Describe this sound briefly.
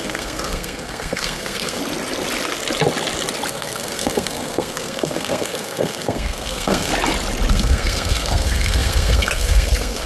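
Water trickling steadily.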